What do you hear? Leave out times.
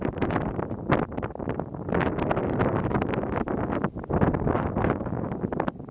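Gusty wind blowing on the microphone.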